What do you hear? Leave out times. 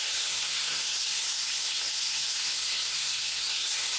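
Marinated prawns frying in hot oil in a wide metal pan.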